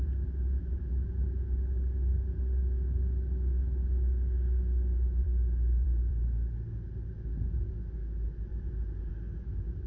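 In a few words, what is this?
car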